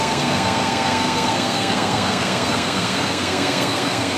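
Running food-extrusion production line machinery, most likely the fans and motors of the drying oven: a continuous mechanical roar with a low hum and a thin, steady high whine.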